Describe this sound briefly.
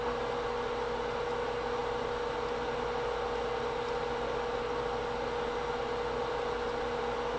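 A steady hum with a constant mid-pitched tone over a faint hiss, unchanging throughout.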